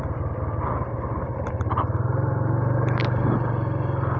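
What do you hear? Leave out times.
A Honda Revo 110's small single-cylinder engine running at a steady cruise while the bike rattles over loose gravel, with scattered knocks from the bumps.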